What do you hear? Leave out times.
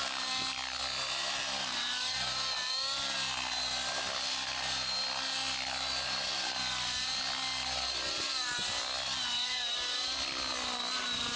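Curtis Rave 90 radio-controlled nitro helicopter flying aerobatics: its small glow engine and rotors give a loud mechanical buzz whose pitch keeps rising and falling.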